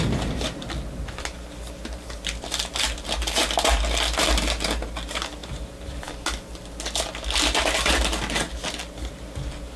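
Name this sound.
pack wrapper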